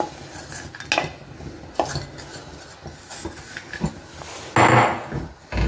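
Light knocks and clinks as lumps of jaggery are dropped into water in an aluminium kadhai and utensils are handled, with a much louder sharp knock that rings briefly about five seconds in.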